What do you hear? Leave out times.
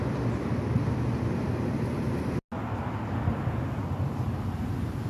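Street traffic: cars driving through an intersection.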